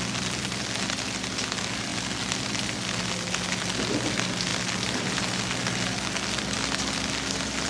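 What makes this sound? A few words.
rain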